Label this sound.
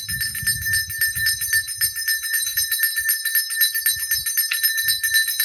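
altar bell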